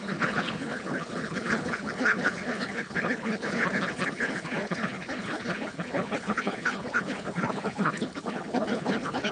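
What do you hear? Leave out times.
A flock of domestic ducks quacking and chattering without a break, many birds calling over one another. The crackle of dry leaves being stirred runs under the calls as the ducks forage through the leaf bedding.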